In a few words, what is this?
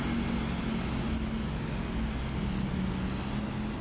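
vehicle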